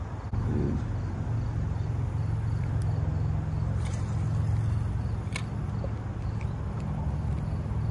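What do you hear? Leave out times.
Water sloshing and lapping against a kayak hull out on the lake, with a few sharp knocks on the boat.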